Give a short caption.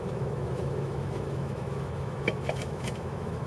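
Steady low hum of distant city and freeway traffic, raised to a noisy background by the camera's automatic gain control.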